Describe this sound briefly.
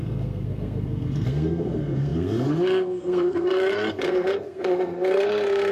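Nissan GT-R R35's twin-turbo V6 engine revving hard.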